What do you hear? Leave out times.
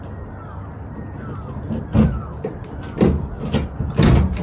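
Mazda RX-7 FB's bridgeported rotary engine on a cold start, heard at the exhaust, firing unevenly. Sharp, irregular pops come from the exhaust.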